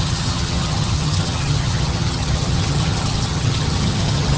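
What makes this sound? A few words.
fountain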